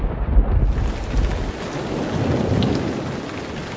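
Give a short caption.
Heavy rain falling on a car, heard from inside.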